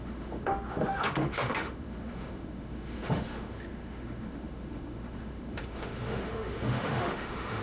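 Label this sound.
plastic parts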